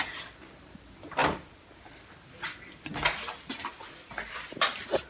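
A few faint, scattered knocks and rustles of handling and movement as a phone is carried about.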